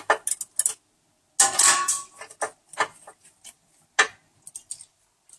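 Ratchet clicking in short irregular runs as a 30 mm socket undoes the external transmission filter housing on a Ford Powershift 6DCT450 dual-clutch gearbox. A few quick clicks come in the first second and the loudest run about two seconds in, then a few spaced single clicks.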